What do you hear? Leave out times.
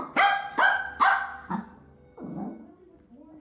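Small fluffy puppy barking.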